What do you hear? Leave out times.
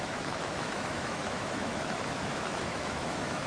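Steady hiss of heavy rain mixed with the rush of a river in flood.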